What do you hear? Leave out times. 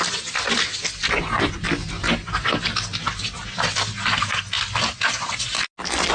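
Bare hands smearing and rubbing wet mud plaster over a floor.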